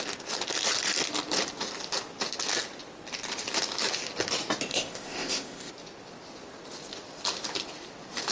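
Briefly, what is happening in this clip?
Crinkling and rustling of packaging, a pack of D'Addario guitar strings, being handled and torn open, in three spells with short pauses between.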